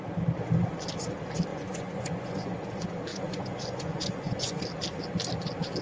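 Fingertips rubbing and pressing on paper: faint, scratchy rustles in quick, irregular little ticks, over a low steady hum.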